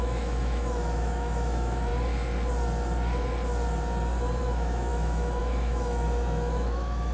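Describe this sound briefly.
Electric leather edge-burnishing machine running with a steady hum and whine.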